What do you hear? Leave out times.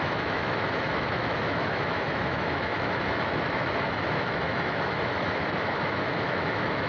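River in flood rushing steadily, an even, unbroken noise with no separate knocks or impacts.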